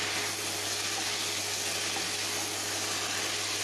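Vegetables (sliced cabbage, mushrooms, green beans and carrot) sizzling steadily as they are stir-fried in a hot nonstick pan and turned with a wooden spatula.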